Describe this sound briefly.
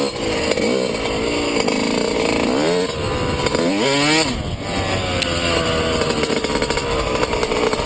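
Yamaha YZ125 dirt bike's 125 cc two-stroke single-cylinder engine under riding load, its pitch rising and falling again and again with the throttle.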